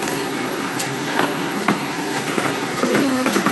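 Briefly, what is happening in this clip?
Shoe factory machinery running: a steady mechanical hum and noise with scattered, irregular clicks and knocks.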